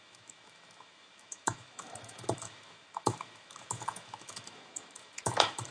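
Computer keyboard typing: faint, irregular key clicks that begin about a second in.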